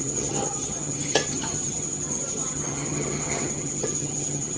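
A steady high-pitched tone over a low hum, with one sharp clink about one and a half seconds in as a metal spoon strikes the aluminium pot while masala is spooned onto the rice.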